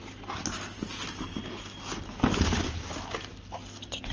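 Paper and cardboard rustling and crinkling as new shoes stuffed with paper are handled and lifted out of a cardboard box, with the loudest rustle a little past two seconds in.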